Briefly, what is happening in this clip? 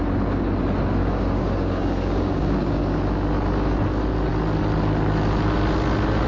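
Powered paraglider's paramotor engine and propeller running steadily in flight.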